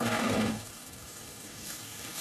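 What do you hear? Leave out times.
Chopped onions and garlic frying in ghee in a steel pot, a steady sizzle, with a ladle stirring.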